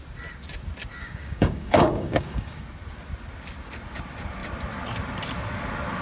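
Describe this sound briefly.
A knife scraping scales off and chopping small freshwater fish on a wooden cutting board: irregular scrapes, taps and knocks.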